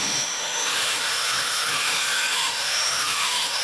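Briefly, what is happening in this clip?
Electric angle grinder with a flap disc grinding a steel knife blade. Its high motor whine dips in pitch each time it is pressed into the steel and rises again as the load eases, over a steady grinding hiss.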